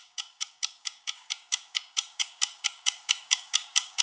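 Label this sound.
timer ticking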